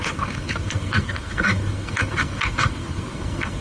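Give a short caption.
Small sharp scissors snipping paper in faint, irregular clips.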